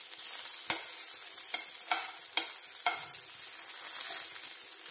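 Green chillies frying in hot oil in a wide pan: a steady sizzle. A steel spoon turning them clicks and scrapes against the pan, about five times in the first three seconds.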